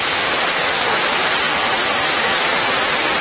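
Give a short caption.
A long string of firecrackers going off in a dense, continuous crackle, very loud and without a break.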